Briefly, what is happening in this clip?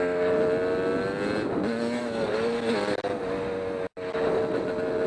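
Kawasaki KX250 two-stroke dirt bike engine, heard close up from the rider's helmet.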